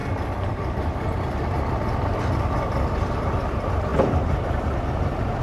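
Engine idling steadily: a low rumble with a faint steady whine on top.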